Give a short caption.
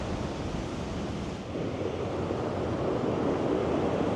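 Storm surf crashing on the shore, with strong gale wind buffeting the microphone.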